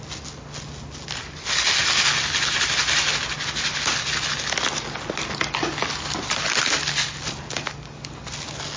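Plastic cling wrap crinkling as cooked rice is heaped onto it and pressed with a rice paddle. The crinkling starts about one and a half seconds in, with a few sharp clicks among it.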